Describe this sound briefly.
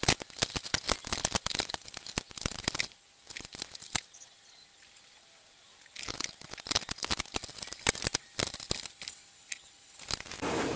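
Many small clicks, taps and scrapes of screws being backed out and the plastic case of a Toshiba laptop being handled and pried apart.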